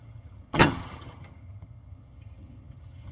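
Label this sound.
thump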